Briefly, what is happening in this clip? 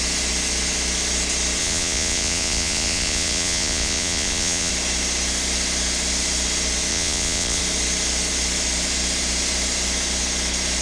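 Air compressor running steadily with an even low chugging pulse, under the continuous hiss of a paint spray gun laying on clear coat.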